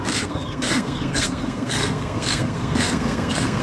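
Rhythmic rasping strokes, about two a second, like a hand file worked back and forth on steel, with faint high chirps between the strokes.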